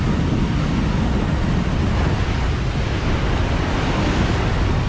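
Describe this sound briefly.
Heavy surf breaking and washing over a rocky shore, with wind buffeting the microphone as a steady low rumble.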